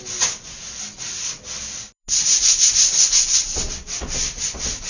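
Quick back-and-forth rubbing strokes against a hard surface, a scratchy hiss repeating about four or five times a second, broken by a short gap about halfway through.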